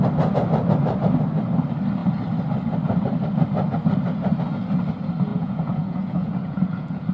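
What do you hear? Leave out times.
Steam-hauled passenger train running past: a fast, steady rhythm of beats over the rumble of the carriages.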